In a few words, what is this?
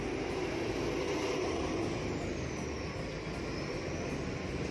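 vehicle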